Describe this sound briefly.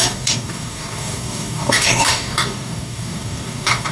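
Scattered sharp clicks and clacks of hard plastic and metal as an AMD Wraith Prism CPU cooler's tension arms are hooked onto the motherboard's mounting hooks.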